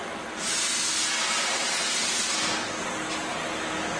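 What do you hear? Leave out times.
Handheld gas torch hissing as its jet flame sets a cardboard box on fire.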